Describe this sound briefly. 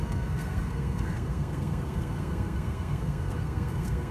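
Jet airliner cabin noise heard from a window seat beside the turbofan engine on approach to landing: a steady low rumble of engine and airflow with a few faint steady tones from the engine above it.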